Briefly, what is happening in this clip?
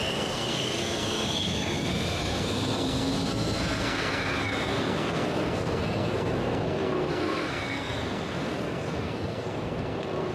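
Mikado Logo 700 electric RC helicopter flying, its motor and rotors whining.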